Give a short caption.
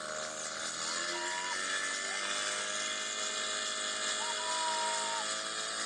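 Portable fire pump engine running at high revs, its pitch wavering, with the hiss of a high-pressure water jet from a hose nozzle.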